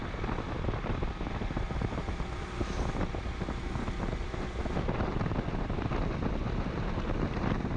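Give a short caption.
Honda CD125T's 125 cc air-cooled twin-cylinder engine running under way, mixed with heavy wind rush on the camera microphone.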